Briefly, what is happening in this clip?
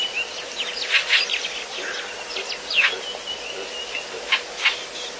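Outdoor chorus of many birds giving short, sharp chirps in quick irregular runs, over a steady insect buzz and a faint unchanging tone.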